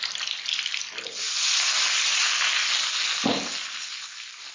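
Food frying in a hot pan. The sizzle surges about a second in and then slowly dies away, with one dull knock near the middle.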